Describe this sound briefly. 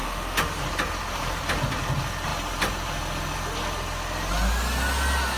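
Diesel engine of a side-loader garbage truck running at idle, with scattered knocks and clanks.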